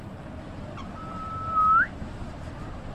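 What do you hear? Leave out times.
Four clear whistled notes.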